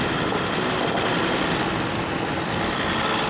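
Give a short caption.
Jeep driving along a dirt two-track: steady engine and tyre noise.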